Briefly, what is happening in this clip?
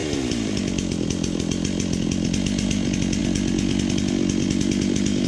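Chainsaw running at high revs under load in an Alaskan mill, ripping lengthwise through an ash log.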